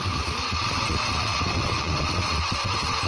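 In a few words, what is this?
drill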